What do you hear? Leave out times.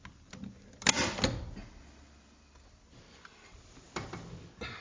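Staple gun firing staples into a car headliner.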